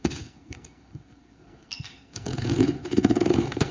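Hands handling a plastic-wrapped cardboard shipping box: a sharp knock about a quarter second in, a few light taps, then about one and a half seconds of rapid crinkling and scraping of the plastic wrap under the hand near the end.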